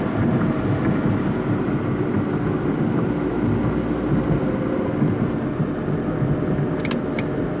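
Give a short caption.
Car driving, heard from inside the cabin: steady tyre and engine noise, with a tornado warning siren's tone faintly under it at times.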